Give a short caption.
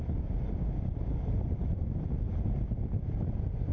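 Motorcycle riding steadily along a road, its engine running under heavy wind buffeting on the camera's microphone.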